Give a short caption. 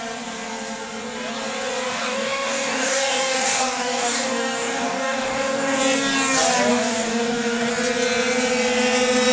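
Racing scooters' engines running at high revs on track, several at once, their pitch rising and falling as riders pass.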